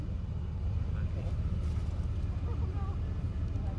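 Low, steady rumble of idling cars in a queue, with faint voices talking about two and a half seconds in.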